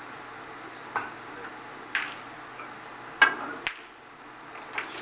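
Snooker balls clacking: a sharp click about three seconds in as the cue ball is struck, then a second click about half a second later as it strikes the blue, which is potted. A few fainter knocks of cue and balls come before and after.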